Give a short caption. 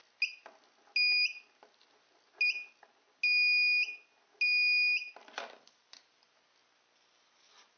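Handheld metal detector beeping as it passes over a hidden nail in a plywood benchtop: a run of high beeps, the last two held longer. Later an antique slide-hammer nail puller works a brad out of the plywood.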